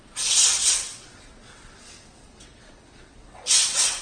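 Sharp hissing exhalations of a boxer throwing quick punches: one short burst about half a second in and another near the end.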